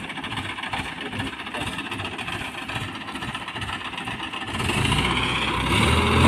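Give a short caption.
Diesel engine of a wheeled mobile crane running steadily, a pulsing low rumble.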